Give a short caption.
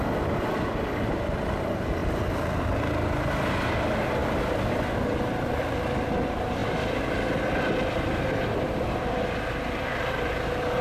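Eurocopter EC135 helicopter's turbines and rotors running close by.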